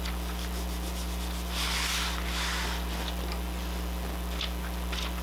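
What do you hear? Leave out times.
Paper strips and a thin plastic cover sheet on a diamond-painting canvas rustle and crinkle as they are laid down and pressed flat, in scattered taps and short rustles.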